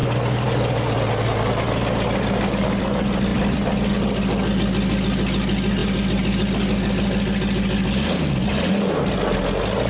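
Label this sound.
car engine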